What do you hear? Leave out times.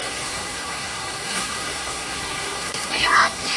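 Steady rush of water running down a water slide and splashing into its run-out, in an indoor water park.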